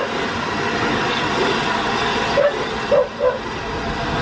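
The Flying Scotsman, an LNER A3 Pacific steam locomotive, pulling slowly away with its train: a steady loud rush and hiss of steam, with a few short sharp sounds around two and a half seconds in.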